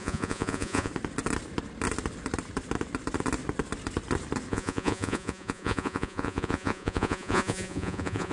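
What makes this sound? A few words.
fireworks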